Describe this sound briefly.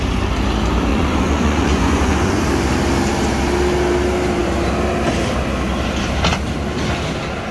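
JCB backhoe loader's diesel engine running steadily under load as its front bucket pushes soil.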